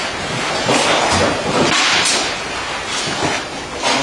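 Paintball markers firing: a few sharp, short pops, the loudest about two seconds in.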